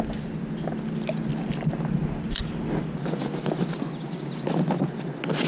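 A hand brushing and swatting at denim jeans: scattered soft rustles and taps, with one sharp click about two and a half seconds in and a short scratchy rustle near the end.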